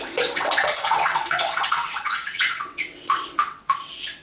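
Double-edge safety razor with a Dorco Titan blade scraping lathered stubble on the neck in a quick run of short strokes, about three a second, each with a brief ring.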